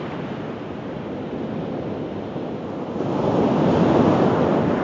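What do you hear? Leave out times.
Pacific Ocean surf breaking on a beach.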